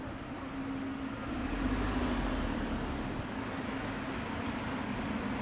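White-and-tabby female cat growling low and steadily, a threat at a rival cat, carrying on from a yowl. A rough low rumble, handling noise on the microphone, swells from about one and a half seconds in.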